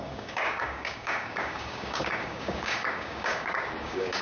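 Several people clapping their hands together in an uneven rhythm, about two to three claps a second.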